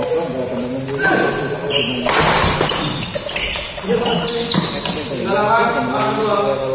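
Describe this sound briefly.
Voices talking and calling out across a badminton court, broken by several sharp hits of rackets on the shuttlecock and short high squeaks from shoes on the court floor.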